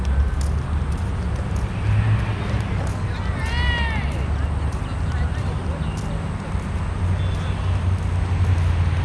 in the Park, Rode NT4+Zoom H4n
Sanzhong District, New Taipei City, Taiwan